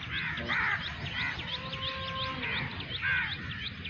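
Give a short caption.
Birds calling.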